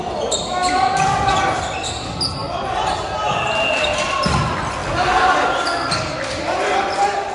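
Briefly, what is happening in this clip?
Volleyball rally in a gymnasium: repeated sharp slaps of the ball off players' arms and hands, with players shouting and calling through the play.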